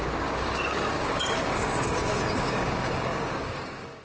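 Steady road-traffic noise with a low hum. A couple of brief, high chime-like pings come about one and a half seconds in, and the sound fades out at the very end.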